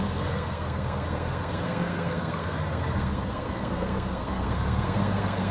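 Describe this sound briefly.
Truck engine running and labouring, its pitch shifting up and down.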